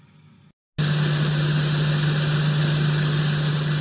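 A steady low electrical hum under an even hiss of static, starting suddenly about a second in and holding level.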